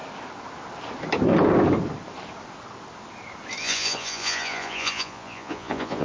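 The sliding side door of a 1977 VW Westfalia camper rolling shut near the end and closing with a clunk. About a second in there is a brief loud rushing noise, and faint rattles and clicks come in between.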